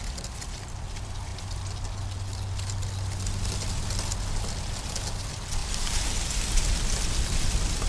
Sudeikių sen., Lithuania, dried oak
dried oak leaves in the wind